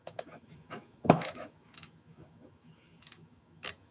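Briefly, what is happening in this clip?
Computer keyboard typing.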